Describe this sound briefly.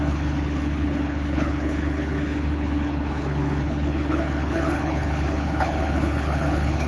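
Diesel engines of asphalt road-surfacing machines, a paver and a small twin-drum roller, running steadily at a constant pitch.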